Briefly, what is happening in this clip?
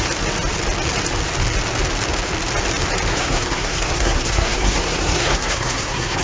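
Rain falling steadily on a car's roof and windshield, heard from inside the cabin as a dense, even patter, with the low hum of the car moving on the wet road underneath.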